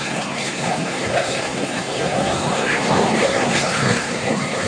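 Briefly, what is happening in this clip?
Heavy rain and floodwater running over a road.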